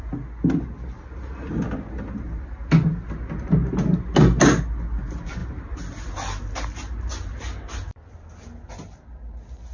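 Hard plastic Honda motorcycle case being handled and its lid shut: a few knocks, then two loud sharp snaps close together about four and a half seconds in as the lid latches, followed by lighter clicks and taps on the shell.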